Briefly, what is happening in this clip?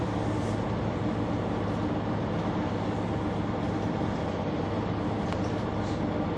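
The Caterpillar C9 ACERT diesel engine of a Neoplan AN459 articulated transit bus, heard from inside the cabin, running under steady load.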